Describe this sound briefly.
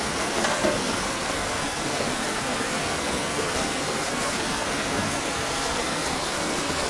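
Steady rain falling: an even hiss, with now and then a sharper drop tap.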